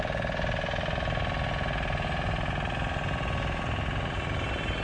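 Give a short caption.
An engine running steadily at close range with a rapid, even knocking beat.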